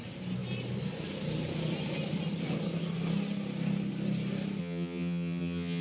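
Motorbike engines running as the bikes pass on a wet road, with a steady hiss over them.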